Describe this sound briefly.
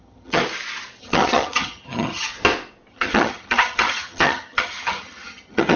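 Metal bench scraper scraping and knocking against a stainless steel countertop while gathering crumbly pasta dough. It starts with a few scattered knocks.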